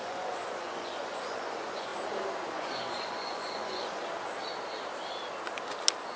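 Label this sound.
outdoor ambience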